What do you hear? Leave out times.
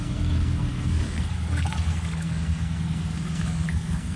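Bass boat's bow-mounted electric trolling motor humming steadily.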